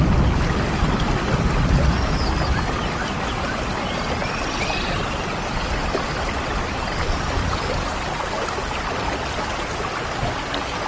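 A steady rushing noise, like flowing water, with several faint, short, high chirps scattered through it.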